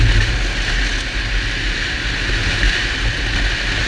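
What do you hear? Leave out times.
Drift trike rolling downhill on asphalt, its hard plastic rear-wheel sleeves sliding and hissing over the road surface, with wind rumbling on the microphone.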